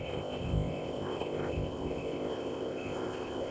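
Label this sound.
hoot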